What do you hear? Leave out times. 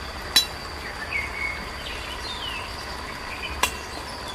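Forest ambience: a steady high insect drone with short bird chirps scattered throughout.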